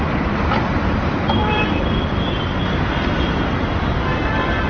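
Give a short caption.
Steady road traffic noise with occasional horn toots, broken by a handful of sharp clicks and knocks in the first two-thirds.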